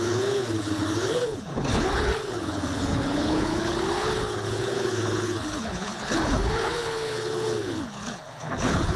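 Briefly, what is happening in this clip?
Brushless motors and 5-inch propellers of an FPV racing quadcopter whining, heard from on board, the pitch rising and falling with the throttle. Several times the throttle is cut briefly and the whine drops away before it comes back.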